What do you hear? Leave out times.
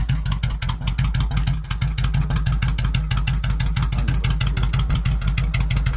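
Suzuki Intruder 1500 LC's liquid-cooled V-twin engine running at a steady idle.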